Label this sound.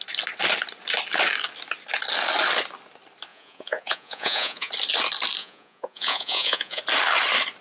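wrapping paper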